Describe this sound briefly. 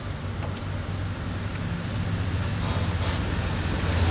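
Insects chirping in a steady, even rhythm.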